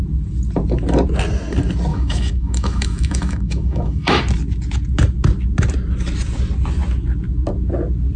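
Hockey trading cards and their pack wrapper being handled: rustling and crinkling, with one sharp snap a little over four seconds in and three lighter clicks about a second later.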